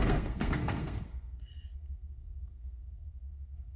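Movie soundtrack: a loud crash with a few sharp knocks as the handheld camera is knocked over, dying away within about a second. A low steady rumble follows.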